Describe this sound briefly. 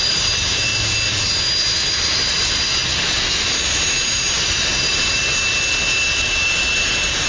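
Freight cars of a BNSF merchandise train rolling past: a steady rumble of steel wheels on the rails.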